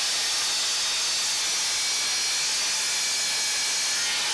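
DeWalt DWS779 12-inch sliding compound miter saw, 15-amp motor, running at full speed with a loud, steady high whine. Near the end its pitch starts to fall as the blade begins to spin down.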